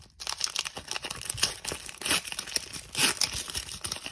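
A foil Pokémon booster pack wrapper crinkling and tearing as it is pulled open by hand: a dense run of crackles, loudest about two and three seconds in.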